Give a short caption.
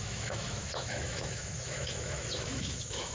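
Dry unhulled rice grains rustling and ticking as they are spread by hand over sacks laid on the ground for sun-drying.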